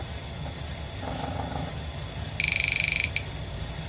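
A 40-track 5.25-inch floppy drive finishes copying a disk, with its motor humming low and steady. Midway through comes a brief, rapid, high buzz of closely spaced head steps lasting under a second, then a single click as the drive stops.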